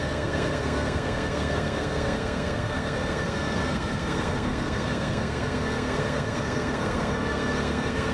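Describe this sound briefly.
ATV engine running at a steady cruising speed while riding along a trail, with tyre and wind noise mixed in.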